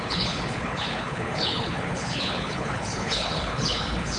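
A small bird chirping over and over: short, high chirps, each falling in pitch, about one or two a second, over a low steady hum.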